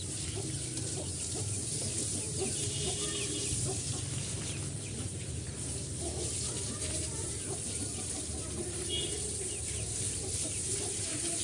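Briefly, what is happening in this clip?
Water spraying from a garden hose onto a concrete roof floor, a steady hiss and splash. Chickens cluck faintly a couple of times.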